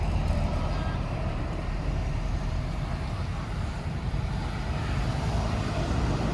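Steady, even background rumble, heaviest in the bass, with no distinct event standing out.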